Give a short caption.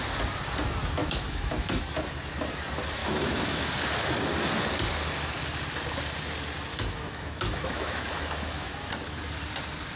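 Outdoor ambience at a wooden-boat yard on the shore: a steady low rumble with irregular sharp knocks scattered throughout.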